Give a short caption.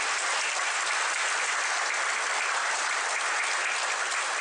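Large seated audience applauding, steady and dense throughout.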